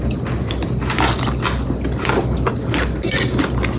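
A person chewing a mouthful of string beans, beef and rice, with small crunching and mouth sounds. A few sharper clicks near the end, the loudest about three seconds in, are a fork against a plate.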